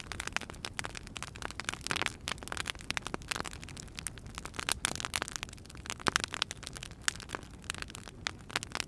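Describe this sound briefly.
Log campfire crackling and popping steadily, many sharp irregular snaps, over a low rumble of gusting wind.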